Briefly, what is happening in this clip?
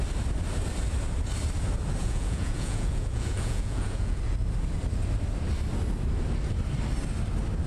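Double-stack intermodal container train rolling past close by: a steady, loud rumble of wheels and well cars on the rails.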